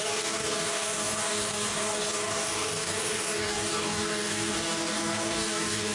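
DJI Mavic Pro quadcopter hovering, its propellers making a steady buzzing whine with several held pitches.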